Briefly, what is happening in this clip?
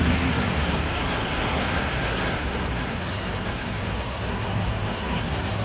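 Street traffic on a wet road: vehicles driving past with tyre hiss on the wet asphalt. A vehicle engine runs close by.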